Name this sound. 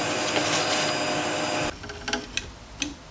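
power tool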